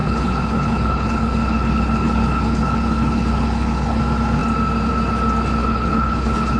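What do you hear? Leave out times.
Military cargo truck driving, heard from the canvas-covered cargo bed: a steady engine and drivetrain rumble with a steady high whine over it.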